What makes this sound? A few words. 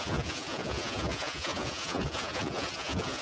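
distorted audio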